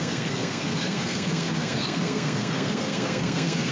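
Steady background hiss of room noise, with no distinct event.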